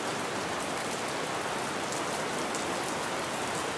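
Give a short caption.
Gentle rain falling steadily: an even hiss flecked with the fine patter of individual drops.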